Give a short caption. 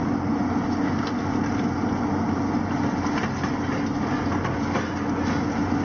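Diesel excavators running under load at a demolition site, their engines giving a steady drone, while a demolition grab crunches and breaks concrete and scrap, with scattered knocks and clatters of falling rubble.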